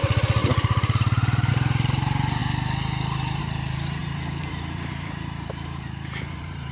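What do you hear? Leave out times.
Motorcycle engine running just after being started.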